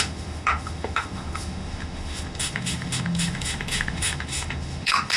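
A series of light, sharp clicks and taps: a few scattered ones, then a regular run of about four a second, then two louder clacks near the end. They come from handling an iPad while its sound is being turned down.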